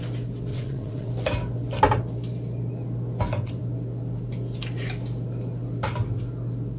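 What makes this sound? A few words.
frying pan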